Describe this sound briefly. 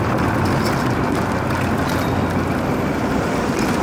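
Street traffic.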